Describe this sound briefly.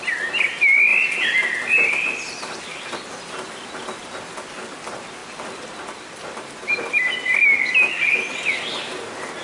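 Small birds chirping in short clusters of quick calls that come and go several times over a faint steady outdoor hiss.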